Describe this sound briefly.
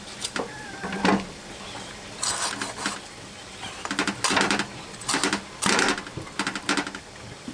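A cleaver chopping a boiled whole chicken on a wooden chopping block.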